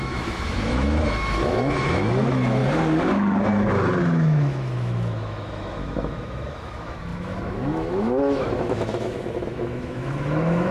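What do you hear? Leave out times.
BMW performance car's exhaust revving.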